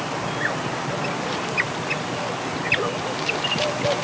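African wild dog pups at the den giving faint, scattered short high chirps and soft twittering calls.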